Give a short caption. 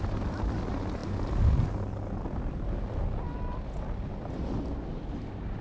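Skis sliding and scraping over packed snow, mixed with wind buffeting the microphone.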